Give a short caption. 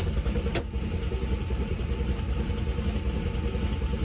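1932 Ford coupe hot rod's engine, fed by a 750 Holley Brawler carburettor, running steadily and loud at a standstill while the carburettor is being tuned, heard from inside the cabin.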